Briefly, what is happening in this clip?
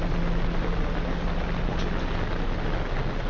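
Steady rain falling on a wet city street and pavement, an even hiss throughout.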